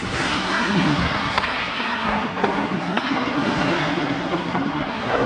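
Wind rushing over a body-worn GoPro as an ice hockey referee skates, mixed with skate blades scraping the ice; the rush swells briefly about half a second in.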